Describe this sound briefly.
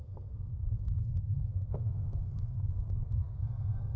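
Steady low rumble of a bicycle riding along a rough dirt towpath, wind and ride vibration buffeting the bike-mounted action camera, with scattered clicks and knocks from bumps in the path.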